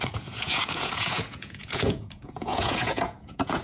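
Foil trading-card packs and a cardboard blaster box being handled: a run of short crinkles, rustles and scrapes with a few sharp clicks, loudest about a second in and again near three seconds.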